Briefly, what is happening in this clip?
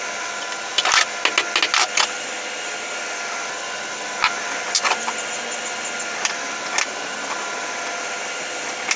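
Sharp metallic taps and clinks from hand tools working small brass parts at a bench vise, some in quick rattling runs.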